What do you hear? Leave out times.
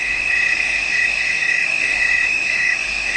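Night chorus of frogs and insects.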